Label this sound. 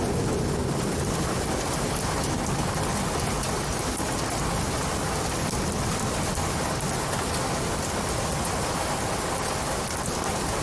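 rain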